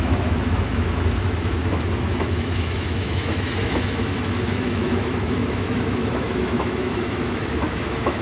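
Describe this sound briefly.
Passenger coaches of a departing express train rolling slowly past: a steady rumble of steel wheels on the rails.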